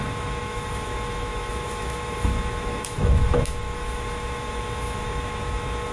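Steady electrical hum made of several constant tones, with two sharp clicks about three seconds in, half a second apart, and a brief low rumble between them.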